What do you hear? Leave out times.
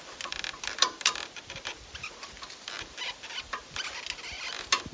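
Hydraulic hoses and fittings being handled and connected by hand: scattered light clicks, taps and rustling.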